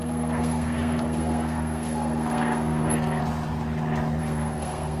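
Steady, even drone of an engine running at constant speed, with no revving.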